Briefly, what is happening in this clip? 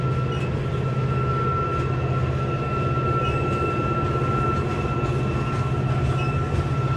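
Loaded coal hopper cars of a heavy freight train rolling slowly past: a steady rumble of wheels on rail with scattered small clicks, and a thin, steady high-pitched squeal over it.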